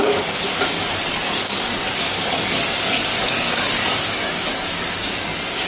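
Samosas sizzling in hot oil in a kadai on low heat, a steady soft hiss with scattered crackles and pops, while a wire skimmer scoops them out with a few light clicks.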